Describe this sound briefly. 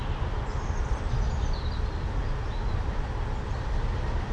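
Car driving steadily: a low, even rumble of road and wind noise.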